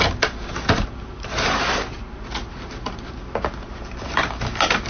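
Clear plastic blister packaging being pulled from a cardboard box and handled: scattered sharp clicks and crinkles, with a short rustle about one and a half seconds in.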